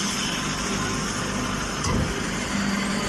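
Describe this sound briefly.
Baling machinery running.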